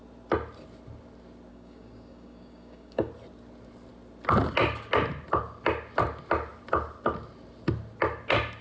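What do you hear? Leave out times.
Knife chopping hard-boiled eggs on a wooden cutting board.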